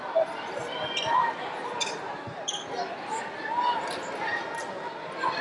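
Background noise of a crowded gymnasium: indistinct voices of many spectators and officials overlapping, with scattered short squeaks and a few sharp knocks from the activity in the hall.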